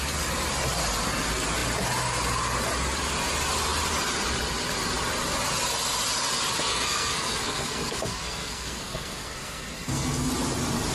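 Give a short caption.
Screws being driven back into a car's plastic lower dashboard trim with a hand screwdriver: scattered clicks and rustling.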